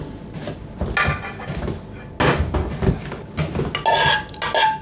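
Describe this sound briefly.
Metal spoon and cookware clinking and scraping against a ceramic plate, a skillet and a saucepan as food is plated: scattered clatter in several short clusters.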